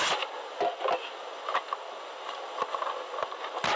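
Plastic DVD case being handled and opened: rubbing and light knocks of the plastic, a short loud scrape just after the start, and a sharp click near the end.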